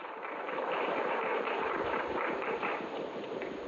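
Audience applauding: dense clapping that swells over the first second, holds, and eases slightly near the end.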